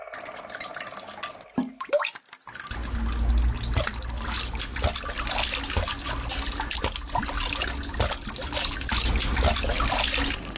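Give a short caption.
Mud and water splashing and squelching as hands dig and scoop in a muddy ditch.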